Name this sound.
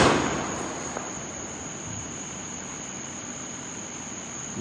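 bang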